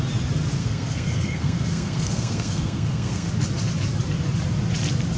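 Steady outdoor background noise: a low rumble with an even hiss over it and a few faint rustles, with no clear animal calls.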